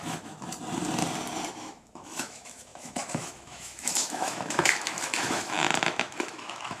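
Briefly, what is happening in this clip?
Cardboard shipping box being cut and torn open: a small knife slitting packing tape and cardboard.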